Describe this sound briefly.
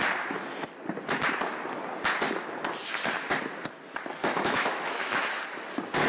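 'Hooligan' multi-shot consumer firework going off.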